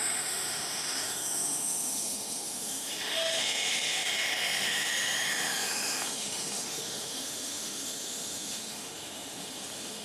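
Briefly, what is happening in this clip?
Surgical suction through a perforated Poole suction tip drawing warm saline lavage fluid out of the open abdomen.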